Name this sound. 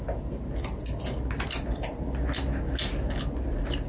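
utensils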